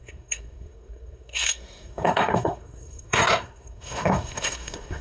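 Small metal window-handle parts being handled and set down on a wooden workbench: two faint clicks, then from about one and a half seconds in, five or so bouts of clinking, clattering metal-on-wood knocks.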